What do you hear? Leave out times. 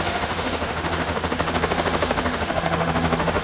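Military helicopter running on the ground with its rotor turning: a steady, fast, even rotor chop over a steady engine drone.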